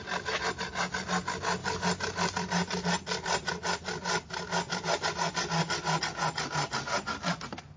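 Hand bow saw cutting through a dead tree limb with rapid, even back-and-forth strokes that stop about seven and a half seconds in, followed by a single sharp click.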